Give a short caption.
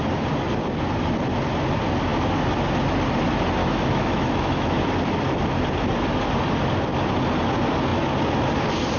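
Diesel engines of parked semi trucks idling: a steady, loud low rumble.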